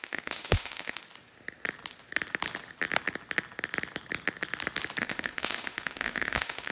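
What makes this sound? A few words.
firework fountain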